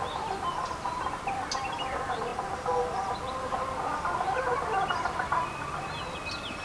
Nullatanni, Munnar, Kerala, India - dawn in Munnar - over the valley 5
dawn in Munnar - over the valley 5